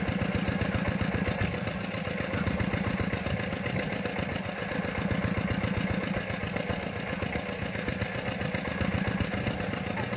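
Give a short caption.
A small engine running steadily at idle, with a fast even pulse.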